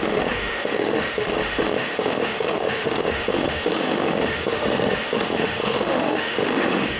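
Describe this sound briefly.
Anex hand-held electric mixer running, its beaters working through stiff, floury cookie dough in a glass bowl.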